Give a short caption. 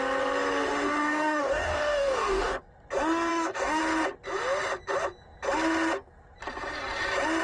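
Electric motors of a radio-controlled scale model Volvo EC160E excavator whining as the boom and bucket are worked.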